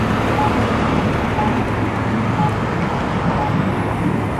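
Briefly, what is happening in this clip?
Street traffic: cars and a transit bus driving past with engine hum and tyre noise.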